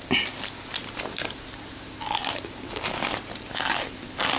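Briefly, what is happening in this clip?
Crunching and chewing of chalky cornstarch chunks.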